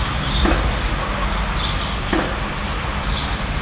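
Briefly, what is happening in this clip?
Small birds chirping in a garden: many short, high notes scattered throughout.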